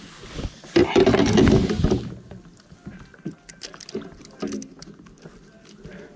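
Fishing gear being handled in a plastic fishing kayak. A noisy burst lasts about two seconds near the start, then come scattered light clicks and knocks.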